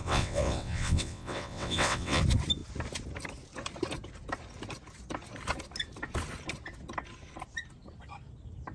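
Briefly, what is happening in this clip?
Hydraulic floor jack (Daytona) being pumped to lift a car.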